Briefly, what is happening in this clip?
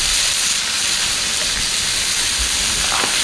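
Food sizzling steadily on a hot griddle, an even frying hiss.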